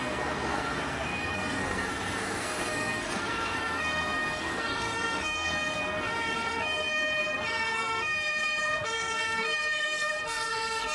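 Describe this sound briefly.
German two-tone fire-engine siren (Martinshorn) on a MAN fire-brigade truck, alternating steadily between its two notes.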